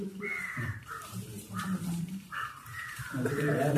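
A crow cawing, four calls in about three seconds, the last one the longest.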